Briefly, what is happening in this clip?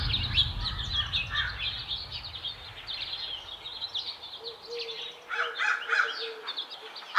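Small birds chirping continuously, with a crow cawing: a few calls.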